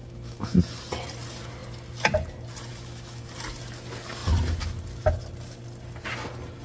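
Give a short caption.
Scattered sharp clicks and knocks from a caulking gun and tools handled while seam sealer is laid on the underside of a car's floor pans.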